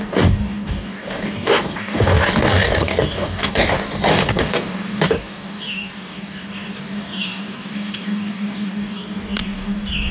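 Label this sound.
fishing gear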